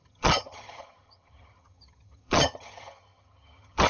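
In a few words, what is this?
pistol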